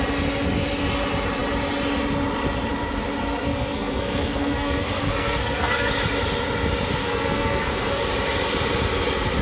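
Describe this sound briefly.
Air China Boeing 747's four jet engines running at taxi power, a steady rumble with a high whine over it.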